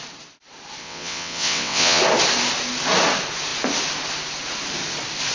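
Holstein-Friesian heifers moving about on deep straw bedding: hooves shuffling and rustling through the straw, louder at a few moments. The sound drops out briefly about half a second in.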